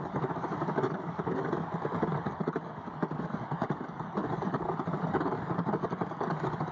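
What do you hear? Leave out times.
Gallagher geared electric-fence reel being cranked continuously, a steady mechanical running noise as polybraid winds onto it, with the supply spool rolling around in a plastic bucket below.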